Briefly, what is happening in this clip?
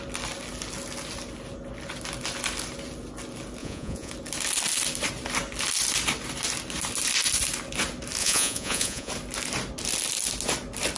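Yellow foam-bead slime squeezed and kneaded in the hands, crackling and popping as the beads are pressed.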